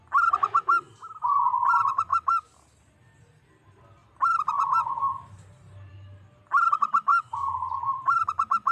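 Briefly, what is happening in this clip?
Zebra dove (perkutut) singing.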